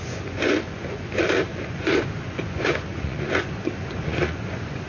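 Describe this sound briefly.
A chunk of Argo laundry starch being bitten and chewed.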